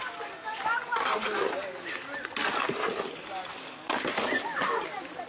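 A plasterer's trowel working wet mortar for a rough-cast wall finish: four sharp strokes, about a second and a half apart. Faint voices behind.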